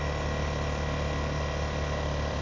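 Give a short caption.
Quad bike engine running steadily as it rides along.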